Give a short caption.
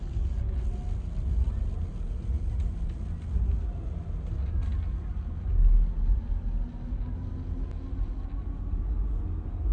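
Night-time city street ambience: a steady low rumble with faint voices.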